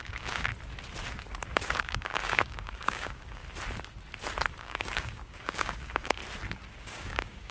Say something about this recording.
Steps on Seashells
16 bit sound recorded with ZOOM H6 via the SSH6 mic extension back in August 2020. The beach and seashells are located in Norderney, Germany. I only increased the volume of the recording without any other processing. Some parts of the sound are cleaner than others - in some cases there are bits of wind noise, birds.. I can say that this sound is good foundation material for processing.
footsteps, seashells